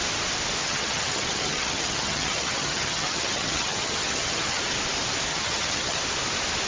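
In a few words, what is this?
static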